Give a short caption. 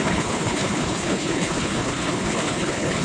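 Steady, unbroken rush of powerful water, an even hiss and rumble with no breaks or changes.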